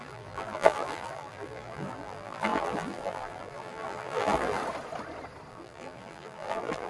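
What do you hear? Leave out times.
Small sea waves lapping and splashing against shoreline rocks.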